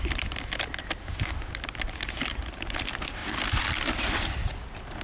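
Crinkling and rustling of a food pouch being handled and pulled open, with many small crackles and clicks; the rustling swells about three seconds in.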